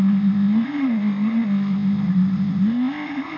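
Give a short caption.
VX-18 nitro engine of an HSP Warhead 1/10 buggy, a small two-stroke glow engine, running loud close to the camera and blipped on the throttle over and over.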